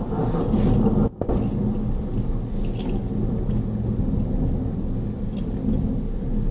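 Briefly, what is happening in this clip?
A steady low rumble throughout, with scattered light metallic clicks and jingles as a Swiss Army knife with an aluminium Alox handle and a steel split keyring is turned over in the hands.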